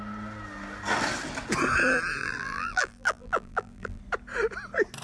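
Small motorcycle's engine running, then a noisy crash about a second in and a cry. From about three seconds, a person laughs in short wheezing bursts, about four a second.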